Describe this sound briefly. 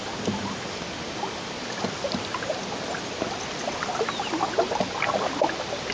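Small water splashes and lapping against an inflatable pontoon boat's tubes as it moves through the water.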